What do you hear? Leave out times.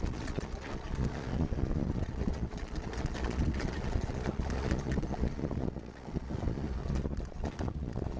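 Adventure motorcycle riding on a rough dirt and gravel road: steady engine and riding noise with the tyres jolting over loose rock and wind on the microphone.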